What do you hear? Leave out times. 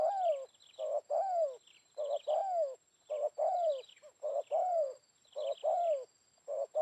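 Spotted dove cooing.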